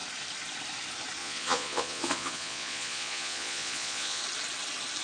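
Pots cooking on a stovetop, a steady sizzling, bubbling hiss from curried chicken browning in oil and a pot of peas at the boil, with a few light clinks about two seconds in.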